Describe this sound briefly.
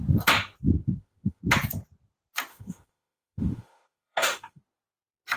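Kitchen knife chopping a carrot on a cutting board: about nine sharp knocks, unevenly spaced, with short gaps of silence between them.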